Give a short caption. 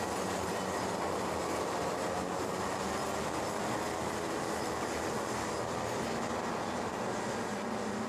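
A pack of Rotax Micro Max cadet karts with 125cc two-stroke engines racing by, many engine notes overlapping and wavering as the drivers work the throttle.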